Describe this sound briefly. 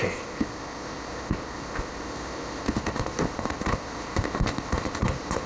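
Computer keyboard: a couple of separate key clicks.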